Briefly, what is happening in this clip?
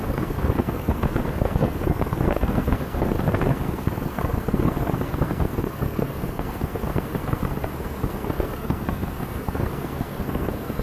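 Cessna 172's piston engine and propeller running steadily in cruise, heard inside the cabin with wind noise from the airflow over the airframe.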